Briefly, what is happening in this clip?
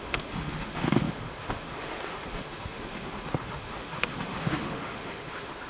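Dog sled on the move behind a team of huskies: the dogs' paws trotting on packed snow over a steady hiss, with scattered short knocks.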